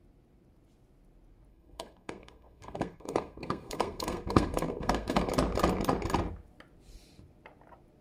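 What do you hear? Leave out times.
Small metal clicks and scrapes of tweezers and fingers working the battery hatch on a quartz watch's steel case back.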